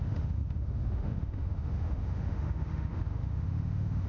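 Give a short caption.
Harley-Davidson V-twin engine running steadily at road speed, heard from the rider's seat, with wind buffeting the microphone.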